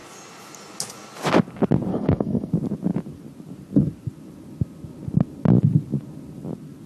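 A string of irregular dull thumps and knocks, about ten of them, beginning about a second in after a short quiet stretch.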